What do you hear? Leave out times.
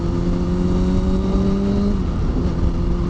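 Sport motorcycle engine pulling through the gears: its pitch climbs gently.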